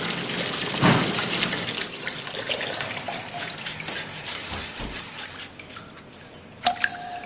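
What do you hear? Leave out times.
Water drops falling into still water.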